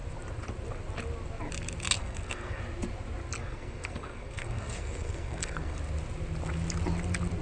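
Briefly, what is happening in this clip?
Rambutan rind torn open by fingers, giving soft crackles and small snaps.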